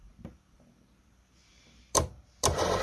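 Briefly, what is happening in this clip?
Cricut cutting machine at work.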